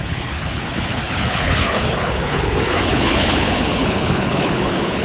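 Twin-engine jet airliner on final approach, landing gear down, passing low overhead. The engine noise swells to its loudest about two and a half to three and a half seconds in, with a high whine at the peak, then starts to fade.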